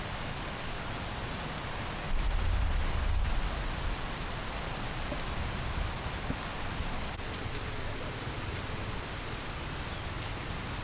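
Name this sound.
sprinkler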